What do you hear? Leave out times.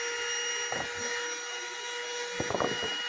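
Compact trim router (laminate trimmer) running at high speed, with a steady high whine as it trims the edge of a laminated board.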